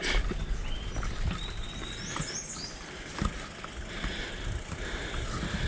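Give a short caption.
Bicycle rolling along a paved path.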